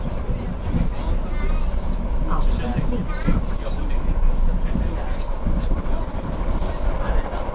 Binaural recording of a short metro ride from Schwedenplatz station.
recorded with Soundman OKM + Sony D100
posted by Katarzyna Trzeciak
Österreich, 13 July 2017